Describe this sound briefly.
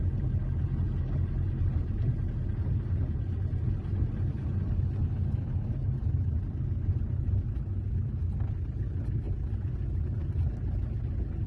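Peugeot 404 pickup's XD3 four-cylinder diesel engine running under way, heard from inside the cab as a steady low rumble with road noise.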